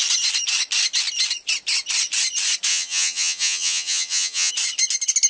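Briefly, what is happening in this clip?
Swiftlet chicks giving the rapid clicking 'ceklok' call.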